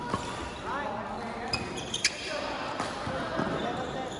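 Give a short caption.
Badminton doubles rally in a large hall with an echo: sharp, irregular racket strikes on the shuttlecock and player footwork on the wooden court, over the indistinct chatter of many players on the other courts.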